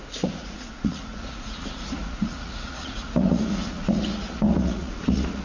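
Felt-tip marker writing on a whiteboard: rubbing strokes, with several short squeaky strokes in the second half.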